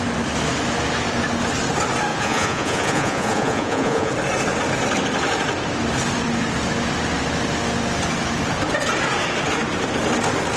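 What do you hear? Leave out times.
Cat 340SB demolition excavator running while its Cat MP 345 multi-processor jaws crush concrete: continuous crackling and crunching of breaking concrete and rubble over the machine's engine.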